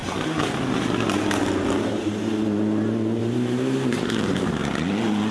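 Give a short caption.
Rally car engines revving hard as the cars pass one after another, pitch climbing and dropping with throttle and gear changes.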